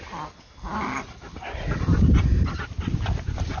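A dog panting in quick, rapid breaths, growing louder in the second half.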